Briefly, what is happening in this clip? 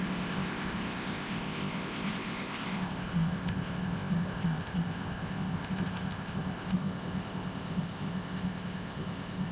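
Steady hum of a room air conditioner, with an HO scale model diesel locomotive running on the track and a few faint ticks from its wheels.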